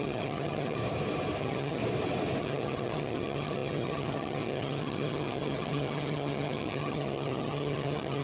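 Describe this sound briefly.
Steady, loud industrial machinery noise from a packing plant in operation: a continuous mechanical rumble and hum that does not change.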